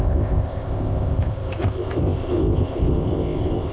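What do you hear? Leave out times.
Heavy diesel construction machinery running.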